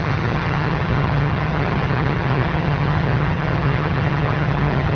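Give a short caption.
Steady wind rush and engine and road noise from a moving motorbike in traffic, picked up by a GoPro mounted on the bike.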